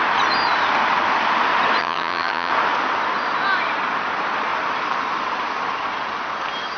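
Busy street ambience: a steady wash of passing road traffic with indistinct voices and occasional short bird calls.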